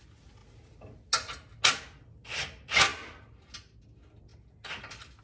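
Cordless impact wrench run in short bursts, driving the bolts of a steel skid plate up into the truck's frame: four quick bursts in the first half, then one more near the end.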